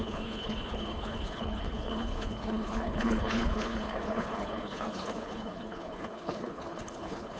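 Steady rumbling road and wind noise of a bicycle being ridden, with a held low hum and scattered light mechanical clicks.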